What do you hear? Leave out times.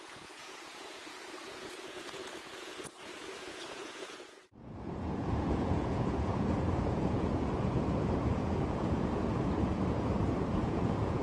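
Footsteps and rustling through dry leaf litter and undergrowth with a few sharp twig snaps.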